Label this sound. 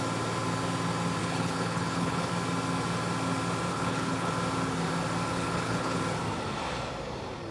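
fire truck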